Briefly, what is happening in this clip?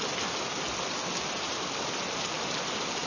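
Steady rain falling, an even hiss of drops with a fine patter that stays unchanged throughout.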